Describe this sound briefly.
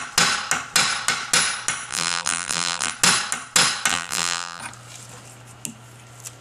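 Hammer blows on a punch driving the shifter pin out of an NV3500 transmission case.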